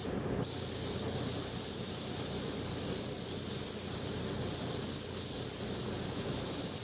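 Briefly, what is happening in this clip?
Gravity-feed compressed-air spray gun hissing as it sprays UV clear coat onto a headlight lens, set at raised pressure to lay a thin coat.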